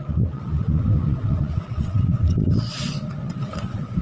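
Irregular low rumble and knocks of wind and handling on a handheld camera microphone as the camera is swung around, with a brief hiss about three seconds in.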